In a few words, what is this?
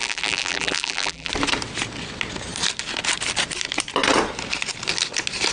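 plastic bag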